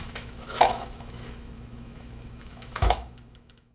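Two sharp clicks, the first about a second in and the second, with a low thud, at about three seconds, over a faint steady hum.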